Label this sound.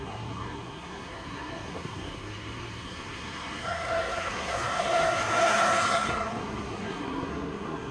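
train and traffic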